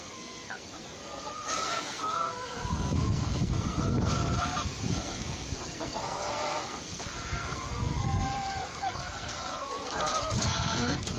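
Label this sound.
chicken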